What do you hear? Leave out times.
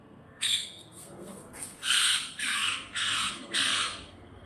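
Parrot calling.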